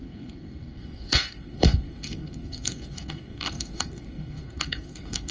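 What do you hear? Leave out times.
Protective plastic film being peeled off an Apple Watch SE case: a run of small crinkles and clicks.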